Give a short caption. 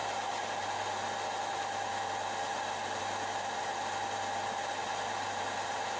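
Electric belt sander with a narrow-belt attachment running with a steady whine, while the blades of a Hastelloy X nickel-alloy turbine wheel blank are sanded on the belt.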